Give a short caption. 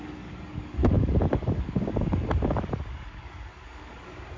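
Cosmos electric desk fan running steadily, its airflow buffeting the microphone in strong, irregular low swells.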